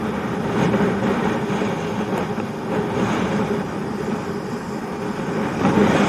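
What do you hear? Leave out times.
Wind rushing over the camera microphone together with bicycle tyres rolling on asphalt during a downhill ride on an e-bike.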